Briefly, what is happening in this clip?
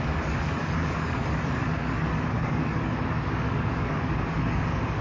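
Steady traffic noise with a low engine hum that rises and falls a little in pitch.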